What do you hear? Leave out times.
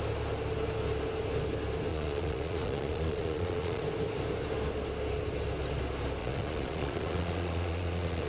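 Cabin noise of a Volvo B5LH diesel-electric hybrid double-decker bus on the move, heard from the upper deck.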